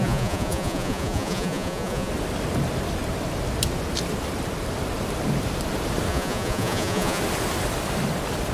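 Steady rushing water noise with a continuous deep rumble underneath, and a few faint sharp ticks, two of them about three and a half seconds in and one near the end.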